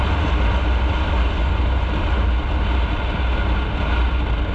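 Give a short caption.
Motorcycle riding at a steady pace.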